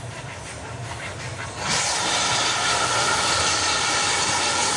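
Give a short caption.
Steam-hauled passenger train approaching from a distance and growing steadily louder.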